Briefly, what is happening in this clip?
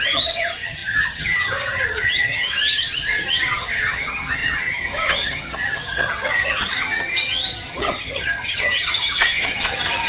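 White-rumped shamas singing, dense and overlapping: repeated clear high whistles mixed with rapid chattering and chirping phrases.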